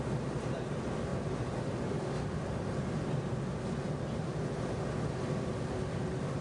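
Sightseeing boat's engine running steadily, a low, even drone heard from on board the moving boat.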